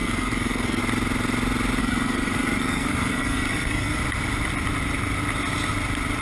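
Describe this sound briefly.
Dual-sport motorcycle engine running at road speed, its note rising and falling with the throttle, with wind noise underneath.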